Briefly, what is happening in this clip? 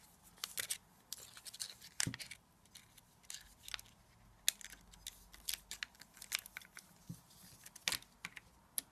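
Irregular small clicks and taps as a 35 mm film cassette is seated in the open back of a Zenit-19 SLR and its film leader is pulled across the camera body, with a couple of duller knocks among them.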